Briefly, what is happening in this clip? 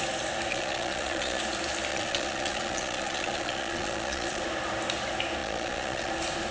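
Sausages sizzling steadily in hot oil in a small frying pan.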